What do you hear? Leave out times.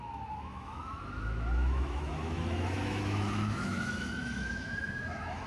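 Emergency vehicle siren wailing.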